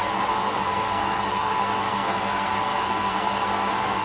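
Nespresso Vertuo coffee machine running with a steady hum as it spins the capsule (centrifusion brewing) and pours coffee into a glass.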